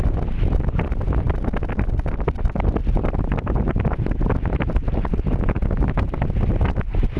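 Wind buffeting the microphone in irregular gusts aboard a sailboat under sail, over the rush of water in the boat's wake.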